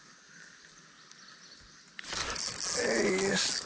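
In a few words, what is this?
fishing reel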